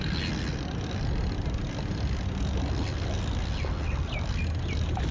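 Steady wind rumble on the microphone over sea water at a rocky shoreline, with a few short high chirps and clicks about three and a half to four and a half seconds in.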